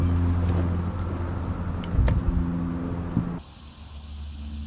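A boat motor hums steadily, with a few sharp knocks from tackle being handled. About two-thirds of the way through the sound cuts off abruptly to a much quieter, faint low hum under a hiss.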